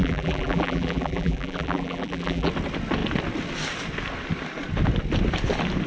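Mountain bike rolling along a rocky singletrack covered in dry leaves: tyres on stones and leaf litter with many small clicks and rattles, over wind rumbling on the microphone that grows stronger near the end.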